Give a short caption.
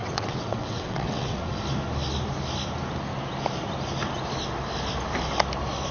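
Hoofbeats of a horse trotting on soft sand arena footing, faint and muffled.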